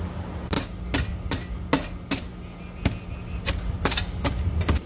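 A steel shovel blade striking and chopping into hard, stony clay: about a dozen short, sharp scraping clicks, two or three a second, starting about half a second in and stopping shortly before the end.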